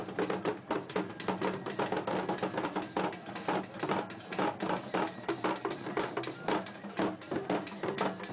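Crowd voices over fast, irregular percussive strikes, many a second.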